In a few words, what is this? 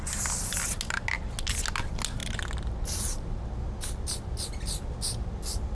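spray can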